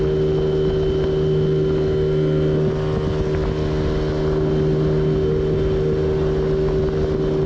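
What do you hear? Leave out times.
Stock 50cc GY6 single-cylinder four-stroke scooter engine held at full throttle, droning at a steady, unchanging pitch at its 36 mph top speed. Wind rushes over the microphone.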